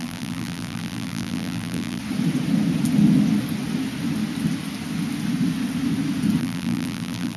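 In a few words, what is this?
thunderstorm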